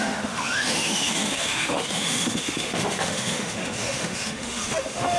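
Two electric radio-controlled monster trucks racing flat-out on a dirt track: motors and gears whining up and down over the rough noise of tyres on dirt, with a falling whine near the end.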